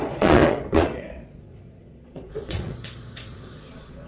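A saucepan set down on a gas hob's grate, clattering three times, then the hob's spark igniter clicking three times in quick succession.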